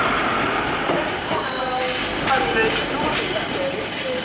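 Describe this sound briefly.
Diesel multiple-unit passenger trains running slowly over the station pointwork, wheels squealing against the rails.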